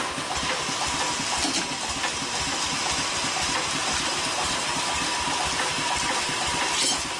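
Log band saw mill running, its engine beating fast and low under a steady high whine and hiss of the blade. There is a short rattle about six and a half seconds in.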